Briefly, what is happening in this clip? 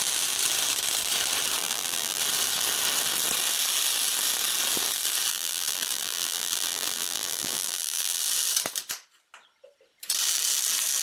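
Wire-feed (MIG) welding arc crackling as a steel caster mounting plate is welded to the table frame.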